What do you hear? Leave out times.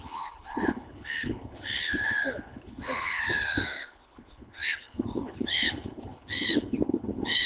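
Gulls calling over a duck pond.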